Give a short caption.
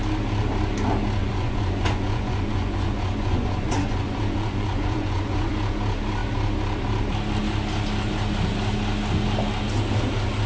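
Hot oil sizzling in a kadai as balls of palm-fruit batter (taler bora) are dropped in to deep-fry.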